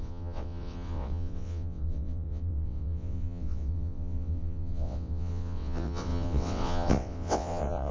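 Steady low rumble of a car, heard from inside the cabin, with faint rustling and ticks. Two sharp clicks come close together about seven seconds in.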